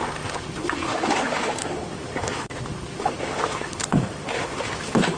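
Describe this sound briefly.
Kayak paddling.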